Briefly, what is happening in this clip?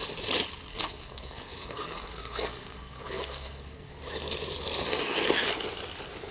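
Small electric RC truck with a brushed motor driving over dry dirt and leaf litter: tyres crunching and scraping.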